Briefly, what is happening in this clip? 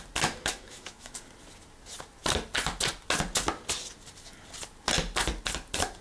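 Tarot cards being shuffled by hand: clusters of quick papery card clicks come and go.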